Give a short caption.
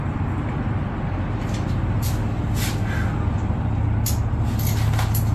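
A steady low drone of a running engine.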